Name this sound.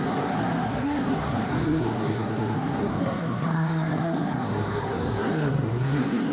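truck engine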